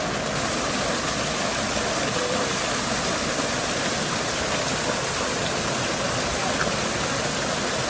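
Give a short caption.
Small waterfall pouring into a koi pond: a steady, even rush of falling and splashing water.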